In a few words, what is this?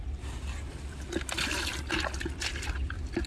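water splashing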